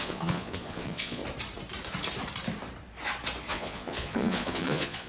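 Staffordshire bull terrier's claws clicking and scrabbling on a hard floor as it plays tug with a rope toy: quick, irregular taps and scuffs, with a short lull about three seconds in.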